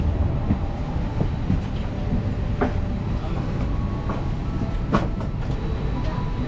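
Steady low rumble of an Airbus A320 cabin during boarding, with a couple of short knocks from walking down the aisle.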